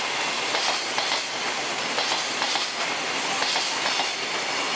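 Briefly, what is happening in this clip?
Freight train of container wagons rolling past behind an EF210 electric locomotive, its wheels clattering steadily over the rail joints.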